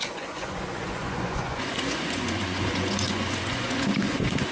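Soft handling noise of pliers and plastic stand-fan parts: scattered light clicks and rustling, with one sharp click just after the start.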